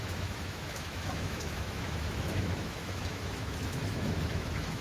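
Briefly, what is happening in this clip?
Thunderstorm.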